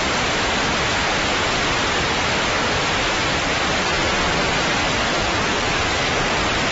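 Loud, steady static-like hiss that covers the whole sound range, with no distinct blast or impact heard.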